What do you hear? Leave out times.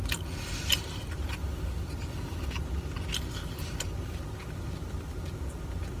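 Close-up chewing of a mouthful of rice and beef, with scattered small clicks from eating, over a steady low car-cabin hum.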